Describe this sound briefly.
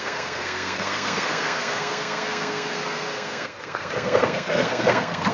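Land Rover Defender 90 P300's 2.0-litre four-cylinder petrol engine pulling the SUV along a muddy forest track, with its tyres splashing and churning through mud and standing water.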